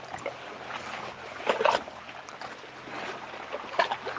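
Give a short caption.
Footsteps crunching on rough volcanic rock, a few irregular steps, over sea water lapping and trickling against the rocks.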